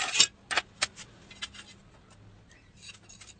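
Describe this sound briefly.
Ceramic tiles clinking and clattering on a concrete floor while being cut on a manual rail tile cutter: scraping scoring strokes, sharp snaps and knocks in scattered bursts.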